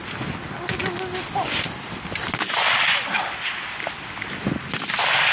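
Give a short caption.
Rifle shots.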